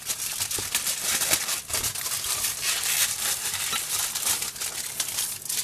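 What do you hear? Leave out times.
Aluminium foil being crinkled and folded by hand to wrap a tortilla, a continuous run of sharp crackling crinkles.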